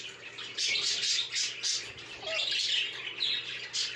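Amazon parrot giving short, harsh squawks and chatter in three bursts, a few seconds apart.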